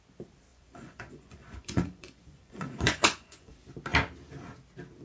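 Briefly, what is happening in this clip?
Small plastic clicks, knocks and rubbing as fingers handle an opened cassette deck mechanism, working a drive belt out from under its circuit board.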